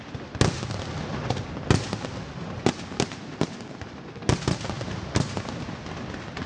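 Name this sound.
fireworks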